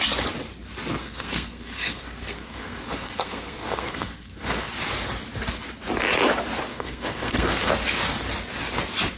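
Plastic bubble wrap crinkling and rustling as it is pulled open and unwrapped by hand, in irregular bursts with a few sharp crackles.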